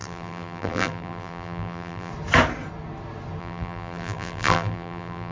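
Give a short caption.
Kitchen knife slicing zucchini and king oyster mushrooms, the blade knocking on a plastic cutting board with each cut. The cuts are single and unevenly spaced, about a dozen sharp knocks in all.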